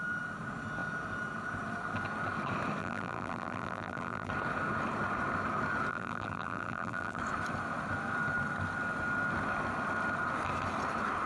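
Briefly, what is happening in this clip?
LGB G-scale garden railway train running with the camera aboard: a steady electric-motor and gear whine over wheels rolling on the track, with a few sharp clicks.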